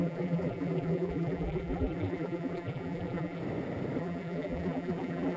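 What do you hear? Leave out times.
Small mountain stream rushing over rocky cascades, a steady rush of water that grows gradually louder.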